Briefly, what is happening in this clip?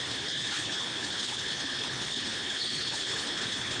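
Steady high-pitched insect chorus droning without a break.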